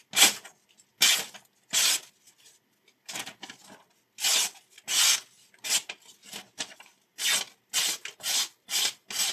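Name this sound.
knife cutting paper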